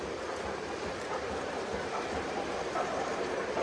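Lionel model train running along its track, a steady rumble that grows louder toward the end.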